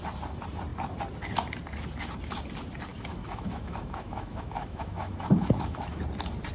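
Rabbit crunching crisp cucumber and carrot slices: a quick, irregular run of sharp crunches, several a second.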